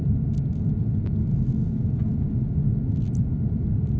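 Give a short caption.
Airliner cabin noise in flight after takeoff: the jet engines and airflow make a steady, loud, low rumble, with a faint thin whine above it and a few faint clicks.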